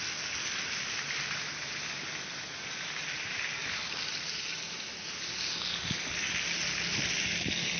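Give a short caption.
Water fountain jets splashing into their basin.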